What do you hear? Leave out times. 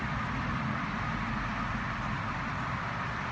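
Steady rushing background noise, even throughout, with no distinct knocks or clicks.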